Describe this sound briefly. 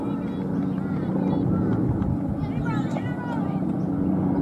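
A steady low mechanical hum, like an engine running.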